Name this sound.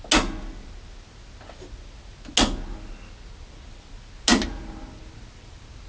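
circuit breaker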